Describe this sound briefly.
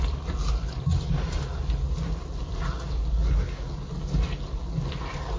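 A plastic spatula stirring raw rice into chicken pieces and vegetables frying in a pot, with soft scraping and a faint sizzle. A few light knocks of the spatula against the pot.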